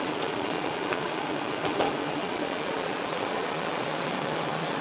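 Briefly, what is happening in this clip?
Steady flight-deck noise of a Boeing 737 with its engines running: a constant hum with a couple of low steady tones under an even hiss of air-conditioning air.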